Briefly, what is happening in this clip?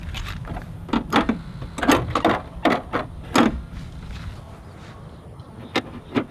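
Scattered sharp clicks and taps of a screwdriver working screws in the plastic legshield and body panels of a Vespa LX scooter.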